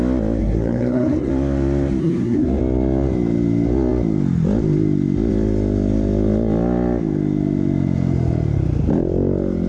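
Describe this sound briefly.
Dirt bike engine heard from on board, its pitch climbing and falling again and again as the throttle is opened and closed.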